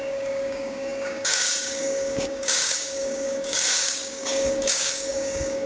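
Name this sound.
MIG welder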